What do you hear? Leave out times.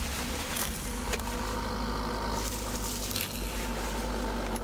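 A steady low drone with faint humming tones and a few soft crackles.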